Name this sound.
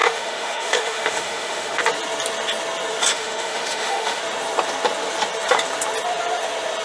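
parts handling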